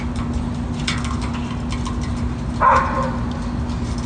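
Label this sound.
crow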